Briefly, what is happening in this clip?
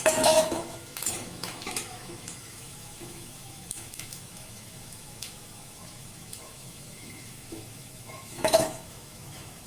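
Steel spatula clanking and scraping against a steel kadai as deep-fried soya-and-pasta fritters are lifted out and drained of oil, over a steady sizzle of hot frying oil.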